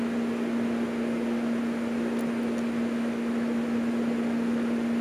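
Electric sewing machine running steadily with an even, unbroken hum as it stitches a neckline facing onto a kurti.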